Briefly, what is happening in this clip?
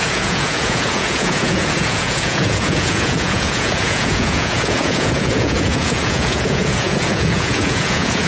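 Steady rain falling with thunder rumbling low.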